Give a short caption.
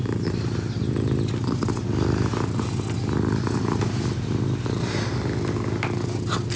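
Domestic cat purring steadily while its chin and cheeks are scratched.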